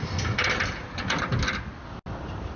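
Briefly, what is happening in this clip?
Metal rails of a rooftop solar water heater's mounting frame being dismantled: scraping and clanking in a few irregular bursts.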